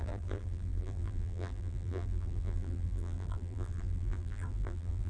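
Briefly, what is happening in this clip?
Close-up mouth sounds of biting and chewing a crispy breaded fried chicken tender.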